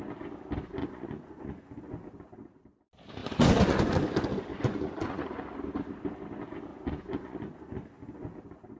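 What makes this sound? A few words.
thunder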